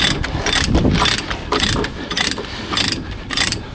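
Ratchet chain binder being cranked to tension a tie-down chain, its pawl clicking in short bursts about twice a second as the handle is worked.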